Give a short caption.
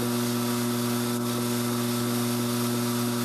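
Strauch Mad Batt'r XL electric drum carder running at slow speed: a steady motor hum.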